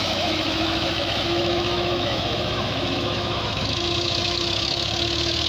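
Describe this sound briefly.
Diesel tractor engines running steadily under load while dragging a cultivator and a leveller through sandy soil.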